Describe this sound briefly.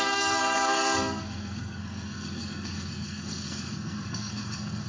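BNSF diesel freight locomotive's multi-chime air horn sounding the grade-crossing signal: two long blasts, a short one and a long one.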